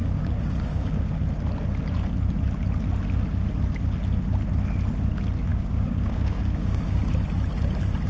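Wind buffeting the camera's microphone: a steady low rumble that flutters unevenly.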